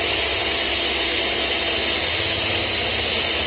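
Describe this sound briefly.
Handheld electric mixer with twin beaters whipping four whole raw eggs in a glass bowl.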